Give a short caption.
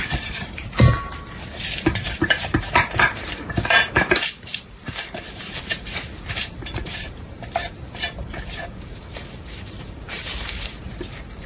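Spatula scraping ground coriander and green chilli paste out of a stainless steel bowl into a steel mixing bowl: scattered metal scrapes and clinks.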